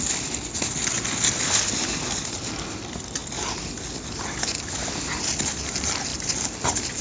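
Dogs moving through snow-covered dry leaves and grass: steady rustling with scattered small crackles and snaps.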